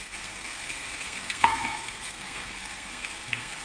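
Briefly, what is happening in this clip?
Sautéed tomato, onion and chicken sizzling steadily in a stainless frying pan while a wooden spatula stirs and scrapes.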